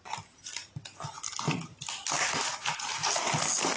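Small paperboard snack boxes being handled: a few light taps and knocks as one box is set down and another picked up, then from about two seconds in a steadier rustling and scraping of the box as it is opened.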